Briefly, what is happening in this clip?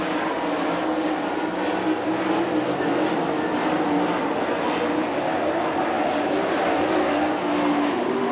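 Several dirt late model race cars' V8 engines running hard as the field laps a dirt oval, loud and continuous with no letup.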